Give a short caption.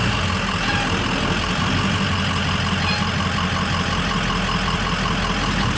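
Dually pickup truck's engine running steadily at low speed as the truck creeps up onto a trailer.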